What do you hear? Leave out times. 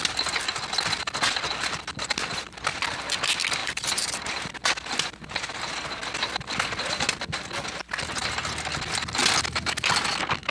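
Crackling, skipping noise of a badly worn 16mm magnetic film soundtrack, full of irregular clicks and dropouts.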